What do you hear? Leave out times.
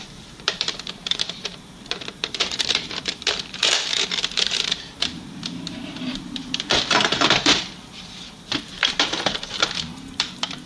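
Hard plastic Nerf blaster attachments clicking, clacking and snapping into place as a scope, barrel extension and folding bipod are fitted onto a Nerf Modulus blaster. Irregular clicks run throughout, with a few louder snaps.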